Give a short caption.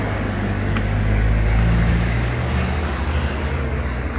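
Street traffic.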